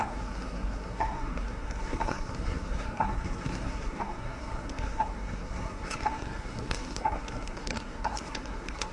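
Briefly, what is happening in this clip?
Two-stage snowblower running as it clears deep snow, with many sharp clicks over its steady engine noise.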